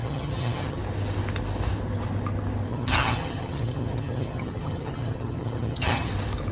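Red wine with citrus slices and spices simmering in a pot, bubbling faintly, with two brief splashes about two and a half and five and a half seconds in as strips of orange peel are dropped in.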